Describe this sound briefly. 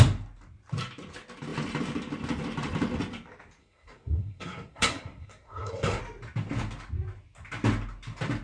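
Handling noise with the upright vacuum switched off.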